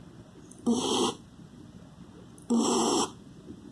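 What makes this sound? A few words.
dog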